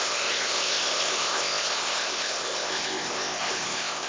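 Handheld electric blower running steadily, a loud even rush of air with a faint motor whine, blowing dust out of the inside of an inkjet printer.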